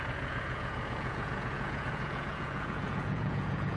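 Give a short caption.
OO gauge model train (a model of diesel locomotive LMS 10000 hauling a rake of coaches) running along the track.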